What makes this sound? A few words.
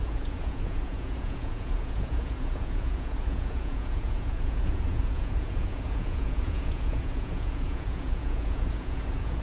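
rain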